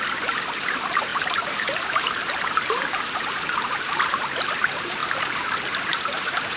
creek entering the sea, Estonia
small creek entering the baltic sea at the seashore
Pärnumaa, Estonia